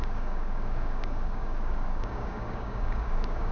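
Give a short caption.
Car cabin noise picked up by a dashcam.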